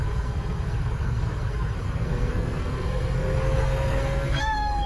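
A car driving, heard from inside the cabin: a loud, steady low rumble of engine and road noise, with a faint engine note slowly rising in pitch. Near the end, a short high-pitched sound cuts in.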